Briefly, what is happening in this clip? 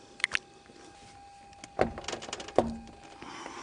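Car trunk being opened: a couple of light clicks.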